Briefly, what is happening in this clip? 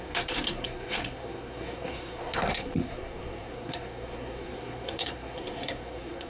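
A record changer being handled.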